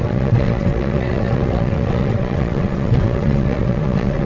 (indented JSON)
{
  "title": "Porto, R.do Infante Dom Henrique - Electrico",
  "date": "2010-10-16 11:55:00",
  "description": "old tram line 1",
  "latitude": "41.14",
  "longitude": "-8.62",
  "altitude": "19",
  "timezone": "Europe/Lisbon"
}